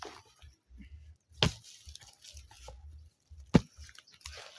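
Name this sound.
hoe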